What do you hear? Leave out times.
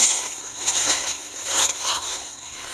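Thin plastic bag crinkling and rustling as it is handled and opened, with a few sharp crackles.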